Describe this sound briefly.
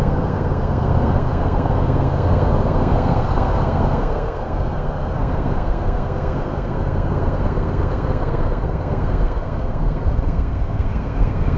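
A Honda Rebel 1100 DCT's parallel-twin engine, heard from the rider's seat while riding at low speed.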